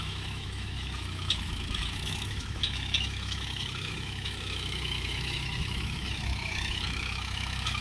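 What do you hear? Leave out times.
Mahindra Yuvo Tech Plus 415 DI tractor's diesel engine running steadily under load while pulling a tillage implement through the soil. It grows gradually louder as the tractor comes closer, with a few faint clicks in between.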